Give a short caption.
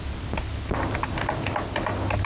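Computer keyboard keys pressed to move through BIOS setup menus: a quick cluster of clicks early.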